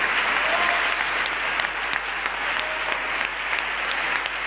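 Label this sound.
applause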